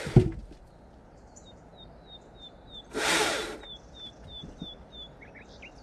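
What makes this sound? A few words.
bird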